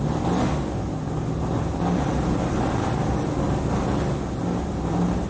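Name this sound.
car engine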